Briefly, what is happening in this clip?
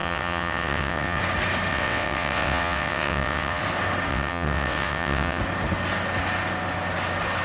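Double-shaft chicken waste shredder running, its rotating cutter blades chewing through raw chicken pieces. The motor and gearing give a steady hum with a high whine over a dense, even clatter.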